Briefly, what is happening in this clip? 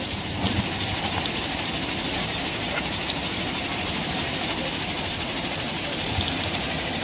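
JCB 3DX backhoe loader's diesel engine working as it digs sand, over the steady rattle of a belt conveyor running alongside. A few knocks early on and dull thuds now and then.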